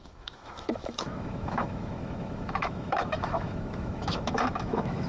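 A sailing yacht's engine running steadily at a low pitch, coming in about a second in, with a number of sharp clicks and knocks over it, the loudest about three seconds in.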